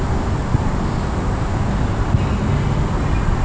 Tolleson Park, McCauley Rd, Smyrna, GA, USA - Quiet Day At The Park
The ambience of a quiet park. There were some people bumping a volleyball around in the distance, as well as some people around the public pool behind the recorder.